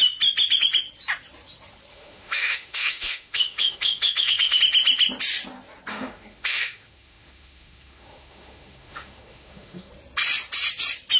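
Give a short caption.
Grey-cheeked bulbul (cucak jenggot) singing in repeated bursts of rapid, sharp notes, several bursts ending in a short warbled phrase, with pauses between them.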